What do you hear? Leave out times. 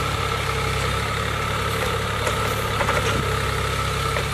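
Mini excavator engine running steadily while the excavator digs, with a few short, sharp knocks along the way.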